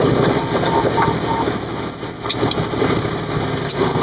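Engine and road noise of a fire engine on the move, heard from inside the cab: a steady, dense rumble.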